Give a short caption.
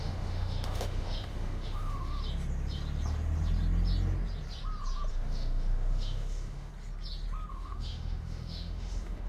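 Birds calling.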